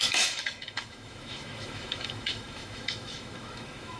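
Handheld staple gun firing once, a sharp double clack a quarter-second in, as it drives a staple through shower-curtain fabric into a wooden canvas frame. A few faint ticks follow.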